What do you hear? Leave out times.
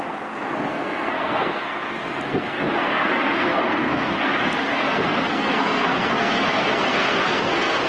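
Airbus A400M's four turboprop engines and eight-bladed propellers growing louder as it passes close overhead.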